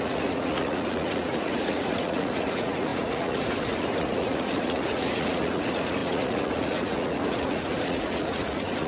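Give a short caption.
Steady rain, an even wash of noise with no breaks.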